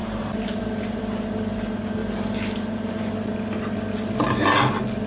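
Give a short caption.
Kitchen knife working through a sea bass fillet on a plastic cutting board: soft wet slicing and scraping, with a few sharp knocks of the blade on the board, over a steady low hum.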